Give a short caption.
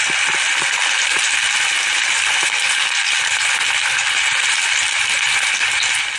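Food sizzling and crackling in hot oil in a pan, heard in three stretches with brief silent breaks between them.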